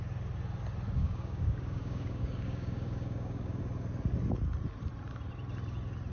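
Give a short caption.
Footsteps on grass and a few soft handling thumps over a steady low rumble as a phone is carried along the side of a trailer.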